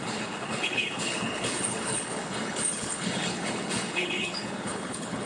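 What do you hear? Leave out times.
Road traffic: scooter and truck engines running steadily in slow street traffic.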